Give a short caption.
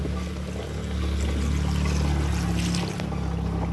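Water poured from a plastic dipper in a steady stream into a knapsack sprayer tank, splashing through the strainer into the water already inside. A steady low hum runs underneath.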